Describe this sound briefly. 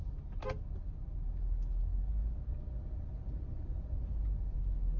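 Low, steady rumble of a car driving slowly on a paved road, heard from inside the cabin.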